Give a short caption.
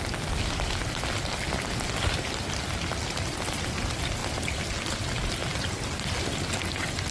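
Steady rain falling: an even hiss with scattered sharper drop impacts.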